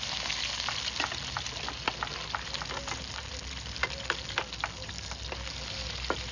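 Eggs frying in onion rings in hot oil in a skillet: a steady sizzle with frequent crackling pops.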